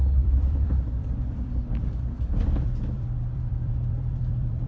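Bus engine and road noise heard from inside the cabin, a steady low drone whose pitch steps up about a second in, with a few faint clicks midway.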